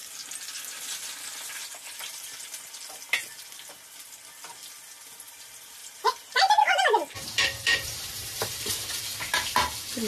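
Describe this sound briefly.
Battered pumpkin-flower fritters sizzling softly as they fry in oil in a steel pan.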